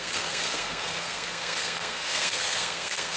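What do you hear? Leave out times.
A thin plastic bag crinkling and rustling in irregular bursts as a kitten paws and wrestles with it.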